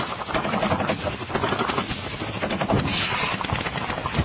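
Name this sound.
gunfire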